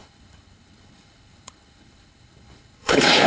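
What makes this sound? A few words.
rifle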